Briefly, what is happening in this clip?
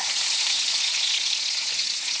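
Battered cod pieces sizzling in hot oil in a stainless steel wok.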